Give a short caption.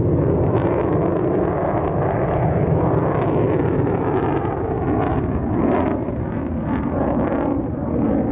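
Mitsubishi F-2 fighter's single jet engine during a display pass.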